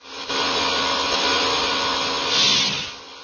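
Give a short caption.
Electric vacuum pump running as it draws the air out of a wood-treating cylinder.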